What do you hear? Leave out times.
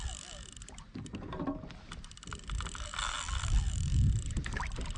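Wind buffeting the microphone and water slapping against a kayak hull, with scattered small clicks and knocks from the fishing gear as the fish is fought.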